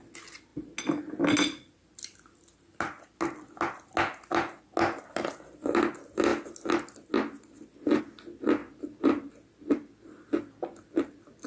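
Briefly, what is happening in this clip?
Close-up chewing of chocolate: a few loud crunching bites.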